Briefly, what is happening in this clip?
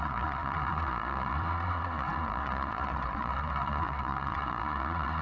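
Small motorcycle engine running steadily at low speed.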